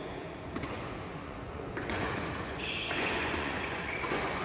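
Badminton rally: sharp clicks of rackets striking the shuttlecock, followed from about halfway by several longer hissing, scuffing noises of roughly half a second each.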